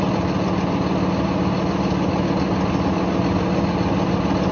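An engine idling steadily: a constant low drone that holds one pitch throughout.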